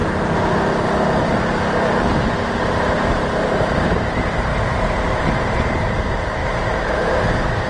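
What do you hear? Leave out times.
City street traffic, mostly small motorbike engines, their pitch rising and falling as they speed up and slow down, over a steady low rumble.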